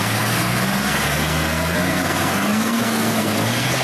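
Open safari vehicle's engine labouring as it drives through a shallow river, with water splashing and churning around the wheels. The engine pitch rises and falls slowly.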